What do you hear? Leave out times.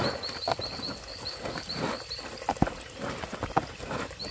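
Clothes being scrubbed and squeezed by hand in a plastic basin of soapy water.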